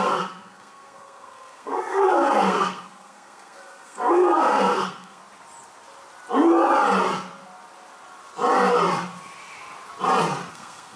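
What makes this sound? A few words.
lion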